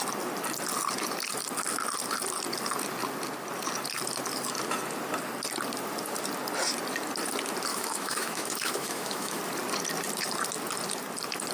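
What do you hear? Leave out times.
Close chewing and wet mouth sounds of a person eating pecel sayur by hand, with many scattered sharp clicks and crunches as the vegetables and fried tofu are chewed.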